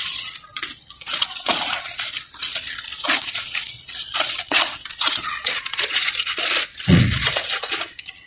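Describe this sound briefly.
Leaves rustling and crinkling in short scratchy strokes as a wooden stick presses grated coconut down into a leaf-lined aluminium pot.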